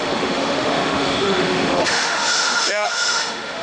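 Rebuilt Ford 302 V8 running on an engine stand and cutting out abruptly about two seconds in, followed by a brief hiss. The engine runs with a rod bearing missing on cylinder #1 and a compression ring missing on #3.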